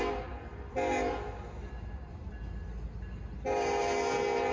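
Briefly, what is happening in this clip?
Norfolk Southern freight locomotive horn sounding from the lead unit as it pulls away.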